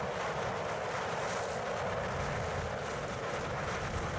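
Steady wind noise on the microphone over a low rumble, with no distinct events.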